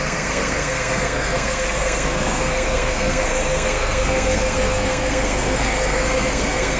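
Steady mechanical hum with a constant whine and a low rumble underneath, growing slightly louder.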